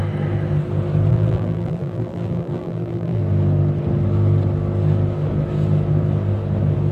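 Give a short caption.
A small motorboat's engine running steadily at cruising speed, with a continuous drone.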